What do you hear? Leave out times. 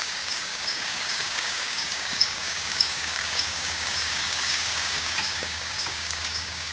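Outdoor ambience.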